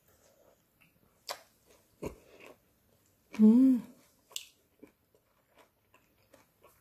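A woman eating with scattered quiet chewing and mouth clicks. About three and a half seconds in comes one short hum with the voice, rising then falling in pitch, the loudest sound, as she tastes the food she goes on to call delicious.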